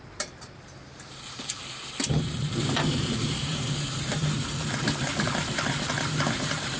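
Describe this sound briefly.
Single-burner camp stove being lit.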